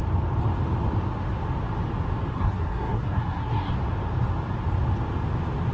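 Steady low rumble of road and engine noise inside a car's cabin as it drives along a highway.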